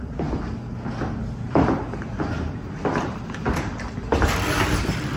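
Footsteps on a hard floor, with knocks spaced about every half second to a second, and handling noise from a hand-held camera as someone walks.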